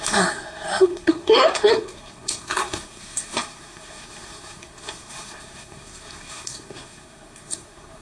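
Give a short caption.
Close-up crunching and chewing of marinated jellyfish strips.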